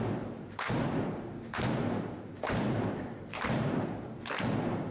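Rock band playing live without vocals: heavy drum-and-cymbal hits land on the beat, six times a little under a second apart, each ringing out over sustained electric guitar and bass chords.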